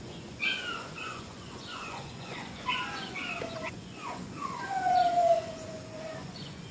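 Neapolitan mastiff puppies whining and whimpering: a string of short, high cries that slide down in pitch, several overlapping, with one longer falling whine about five seconds in.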